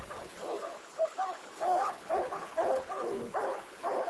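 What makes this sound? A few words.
dog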